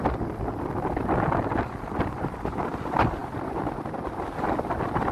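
Wind buffeting the microphone of a moving car, over the car's road noise, in an uneven gusting rush. A brief thump about three seconds in.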